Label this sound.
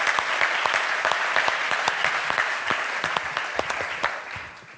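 applause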